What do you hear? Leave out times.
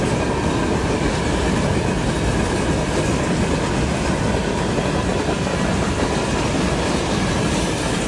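Freight train wagons rolling past on the rails, with a steady, loud running noise and wheels clacking over the rail joints, plus a faint high steady tone from the wheels.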